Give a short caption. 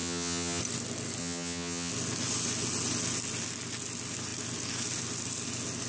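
Vegetable fried rice sizzling in a wok as it is stirred, over a steady low hum.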